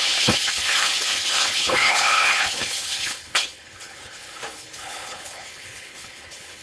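Rustling of clothing and cot fabric and creaking of a folding camp cot as a man lies down on it and settles. A sharp click comes just before three and a half seconds in, then quieter movement with a few small clicks.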